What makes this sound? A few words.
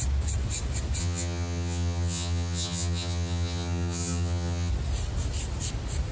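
paintbrush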